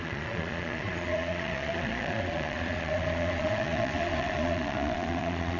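Sydney Trains OSCAR (H set) electric multiple unit departing and picking up speed past the platform, its traction motors giving a whine that rises slowly in pitch over the steady rumble of the cars on the track.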